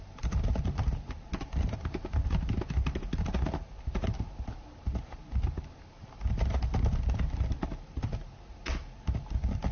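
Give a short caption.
Typing on a computer keyboard: uneven runs of quick key clicks with brief pauses between them.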